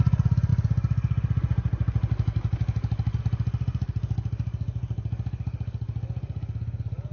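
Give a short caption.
Motorcycles riding slowly along a dirt trail one after another, their engines running at low speed.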